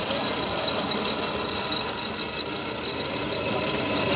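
A seed-processing machine running, with a steady mechanical rattle as red-coated grain is fed through it and pours out of its discharge pipes.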